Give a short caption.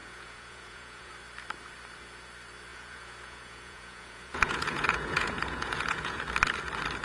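A faint steady hum.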